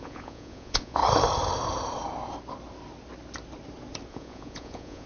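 A sharp click as a shot glass is set down on the table, then a long, loud breathy exhale that fades over about a second and a half, the satisfied gasp after a shot of soju. A few faint small clicks of chopsticks and chewing follow.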